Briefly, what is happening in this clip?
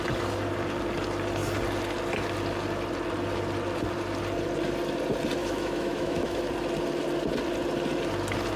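Beef and vegetables sizzling softly in a frying pan, over the steady hum of a portable electric cooktop whose low drone cuts in and out. A wooden spatula clicks against the pan now and then.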